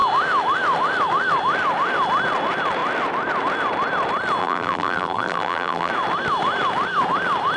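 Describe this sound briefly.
A siren in a fast warble.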